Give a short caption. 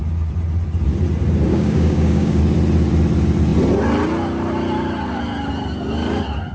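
Car engine revved repeatedly.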